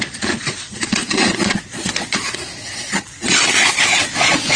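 Handling noise: scattered light clicks and knocks, then from about three and a half seconds in a louder rustling, scraping noise, as the go-kart is lifted and the phone moved about.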